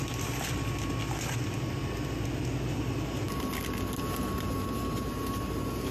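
Steady rumbling room noise of a convenience store with a thin steady whine, overlaid by a few light clicks and rustles of packaged goods being taken from the shelves.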